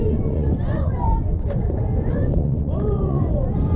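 Players and spectators calling and chanting at a distance, several voices overlapping, over a steady wind rumble on the microphone. A single sharp knock about one and a half seconds in.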